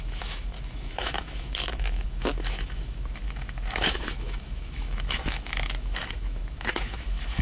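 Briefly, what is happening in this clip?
Soft rubber protective boot being worked off a handheld multimeter's plastic case: scattered light clicks and knocks, with a few longer rubbery rasps of rubber dragging on plastic.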